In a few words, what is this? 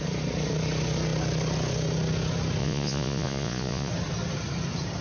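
engine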